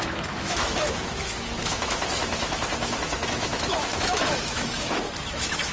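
Dense, continuous battle gunfire: many rifles and machine guns firing at once in a rapid barrage of overlapping shots.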